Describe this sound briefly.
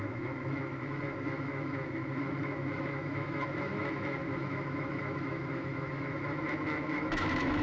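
Lada demolition-derby car's four-cylinder engine idling, heard from inside the cabin.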